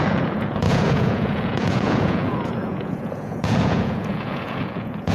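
Fireworks salute: aerial shells bursting in several sharp bangs a second or two apart, with a continuous rumble between them.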